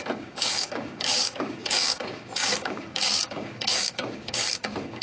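Ratchet wrench clicking in even back-and-forth strokes, about one and a half to two strokes a second, as it winds the caging bolt into a truck's spring brake chamber to cage the park-brake spring.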